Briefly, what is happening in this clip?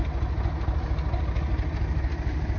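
Tractor engine running steadily at low speed, driving the mounted sprayer's pump, with an even hiss over it.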